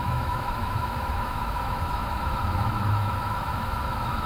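Airbus A350 cockpit noise during engine start, with one engine running and the other being started: a steady low rumble under two steady whining tones.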